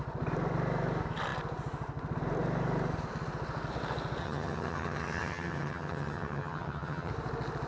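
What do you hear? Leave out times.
Small motor scooter engine running steadily while being ridden, with rushing air and road noise.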